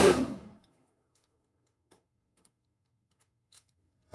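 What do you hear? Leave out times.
POF CW39 rifle firing on full auto.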